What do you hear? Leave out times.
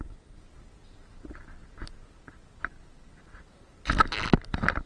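Handling noise from an action camera on a selfie stick: scattered clicks, knocks and rubbing.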